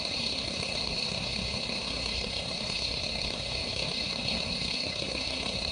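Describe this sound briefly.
Seagate ST9144A 2.5-inch hard drive (1992) running the hdmotion seek test.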